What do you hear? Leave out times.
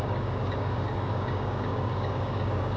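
Semi-truck diesel engine heard from inside the cab, running steadily with a low drone as the truck rolls slowly over a dirt road.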